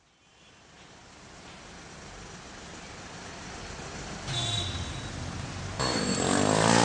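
City street traffic fading up from near silence and growing steadily louder. A vehicle engine passes close near the end, its pitch falling as it goes by.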